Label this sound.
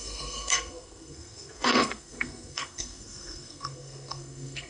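person drinking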